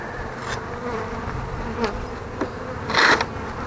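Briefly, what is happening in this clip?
Honeybees buzzing steadily around an opened hive.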